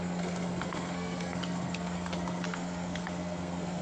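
Computer keyboard keystrokes, irregular single clicks as a line of Java code is typed, over a steady low hum and background hiss.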